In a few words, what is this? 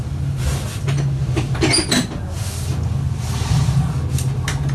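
hum and clicks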